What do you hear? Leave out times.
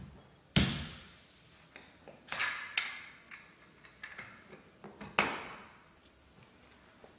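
Irregular knocks, taps and short scrapes as a Parky floorboard and hand tools are handled, laid down and worked on a hard floor while the board is fitted into place.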